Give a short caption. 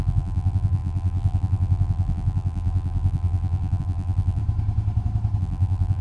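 Motorcycle engine idling steadily, a low even rumble with a rapid regular pulse.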